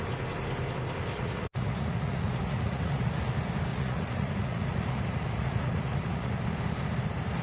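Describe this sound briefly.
MP15AC switcher locomotives' two-stroke 12-cylinder EMD diesel engines running steadily.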